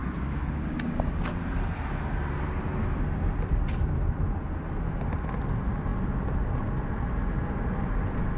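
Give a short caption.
Car engine and road noise heard from inside the cabin while driving at low speed, a steady low rumble.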